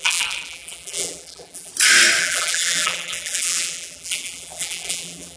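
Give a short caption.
Hands mixing rice and curry on steel plates: irregular squishing and scraping.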